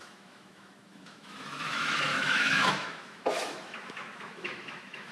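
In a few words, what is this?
knocks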